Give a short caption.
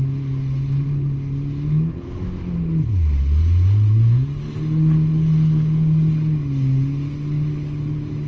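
Jet ski engine running steadily at speed.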